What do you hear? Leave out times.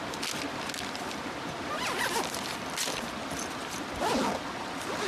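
A few short zip strokes on a backpack zipper, among small clicks and rustles as a plastic packet is handled.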